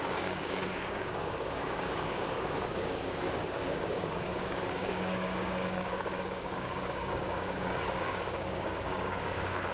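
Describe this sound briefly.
Sikorsky helicopter in flight overhead with a sling load: its rotor and engine are heard steadily throughout.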